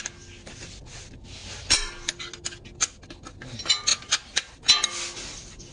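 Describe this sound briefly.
Hand wrench working the bolts of a car's transmission support bracket: irregular sharp metallic clinks of the steel tool against the bolt heads and bracket, each with a short ring.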